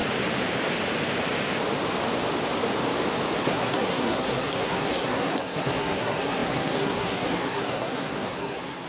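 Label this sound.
river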